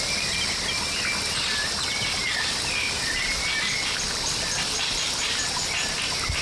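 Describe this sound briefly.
Outdoor pond ambience: a steady hiss of trickling water with a constant high drone, and small birds chirping over and over.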